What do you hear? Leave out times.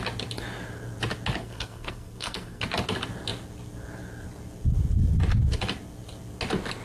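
Computer keyboard typing: irregular runs of key clicks with short pauses. A brief low rumble.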